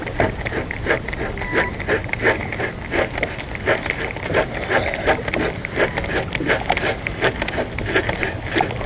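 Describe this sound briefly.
Choppy lake water lapping and ticking against a bass boat's hull.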